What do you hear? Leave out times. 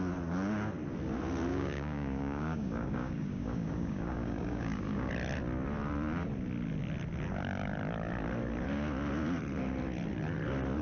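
Motocross bike engine running under race load.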